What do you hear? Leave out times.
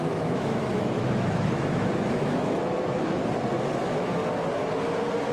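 Demolition derby car engines revving hard, the pitch climbing and falling again and again as the cars spin and push in the dirt.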